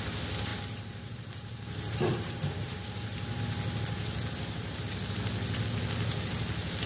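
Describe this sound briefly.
Hot oil sizzling steadily as minced aromatics fry in a non-stick wok, with occasional stirring.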